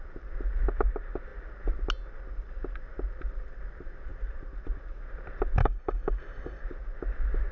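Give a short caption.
Mountain bike ride on a bumpy dirt trail heard from a helmet camera: steady deep wind rumble on the microphone with tyre and trail noise, broken by frequent short knocks and rattles as the bike goes over bumps.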